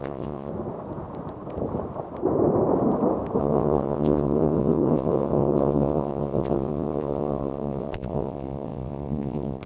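A long roll of thunder that builds, gets much louder about two and a half seconds in, rumbles on and eases slightly near the end. Rain clicks against the microphone throughout.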